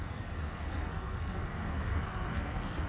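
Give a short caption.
Steady chorus of insects, a continuous high-pitched buzz that does not break, over a low rumble.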